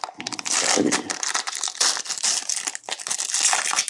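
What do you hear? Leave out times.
A foil trading-card pack wrapper being torn open and crinkled by hand.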